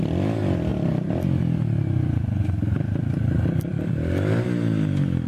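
Small dirt bike engine running and revving, its pitch rising and falling several times.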